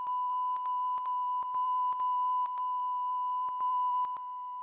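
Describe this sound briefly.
Steady 1 kHz line-up test tone of a bars-and-tone leader, peppered with frequent small clicks.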